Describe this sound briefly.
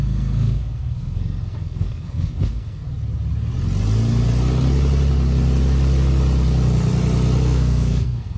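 Diesel dump truck's engine revving up and holding high revs while its hydraulic hoist raises the loaded bed to tip soil. The engine note rises and falls several times.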